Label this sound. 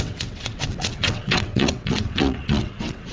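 knife cutting fish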